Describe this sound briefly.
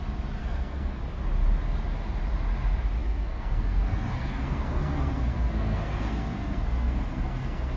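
Street noise of road traffic.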